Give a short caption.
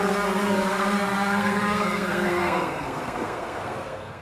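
3DR Solo quadcopter's motors and propellers humming steadily as it descends to land.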